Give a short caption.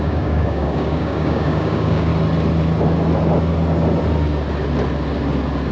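Side-by-side UTV engine running steadily under way, heard from inside the open cab with the rumble of tyres on a dirt road; the engine note shifts in pitch a few times.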